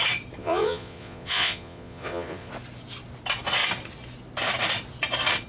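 AR500 steel dueling-target paddles clanking and clinking against the steel tree's pivot tubing as they are hung on, in about half a dozen separate metal knocks, some ringing briefly.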